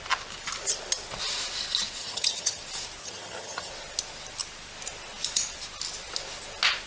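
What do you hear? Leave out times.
Scattered small clicks and light rustling as a metal binder clip is handled and fitted over a looped bundle of hemp cord at the edge of a cutting mat.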